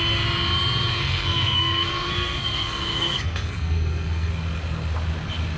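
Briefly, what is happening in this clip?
Steady mechanical hum with a high whine running through it, from machinery or an engine.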